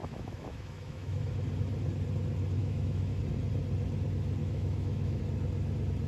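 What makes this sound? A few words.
rumble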